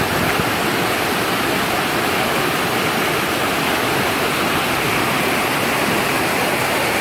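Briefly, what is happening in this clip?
Mountain stream rushing over boulders and small rapids.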